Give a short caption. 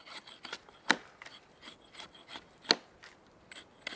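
Hatchet carving a point on a stick of wood: a run of irregular sharp chopping and shaving strokes of the steel head biting into the wood, with scraping between them.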